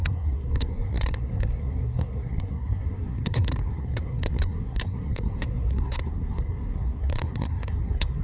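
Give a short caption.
Waterfront night ambience, volume-boosted: a steady low rumble with many short sharp clicks scattered through it and a faint steady high tone.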